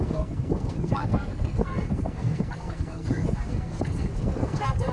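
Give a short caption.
Steady wind noise buffeting the microphone aboard a small open fishing boat at sea, a continuous low rumble, with faint voices now and then.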